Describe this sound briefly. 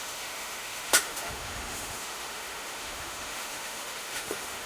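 Steady outdoor background hiss.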